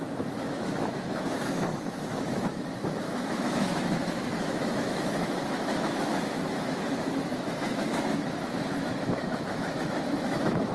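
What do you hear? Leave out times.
A CN freight train's cars rolling past steadily, the wheels clicking over rail joints.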